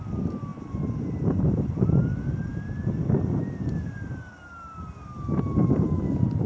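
A distant siren wailing slowly, each cycle rising quickly and then falling off over two to three seconds. A heavy low rumble of wind on the microphone runs under it, and there is a sharp click near the end.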